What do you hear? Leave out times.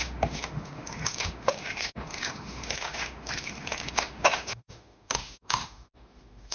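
Hands squeezing and kneading slime: dense crackling and popping clicks as trapped air bursts, with sticky squelches.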